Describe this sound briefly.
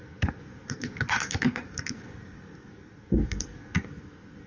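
Typing on a computer keyboard: quick runs of key clicks in bursts.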